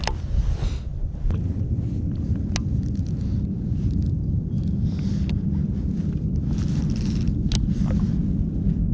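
Steady low rumble with a few sharp clicks as a baitcasting reel is handled, the loudest click near the end.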